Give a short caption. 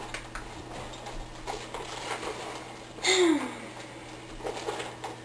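Handling noise of people shifting on a couch.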